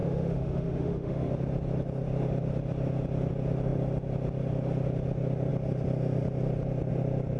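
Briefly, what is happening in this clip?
Kawasaki Ninja 650R's parallel-twin engine running steadily at an even cruising speed, with wind rumble on the microphone.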